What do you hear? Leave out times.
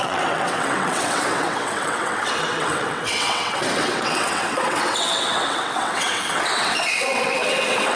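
Table tennis balls clicking off bats and the table in rallies, short sharp ticks coming irregularly throughout, over a background of voices.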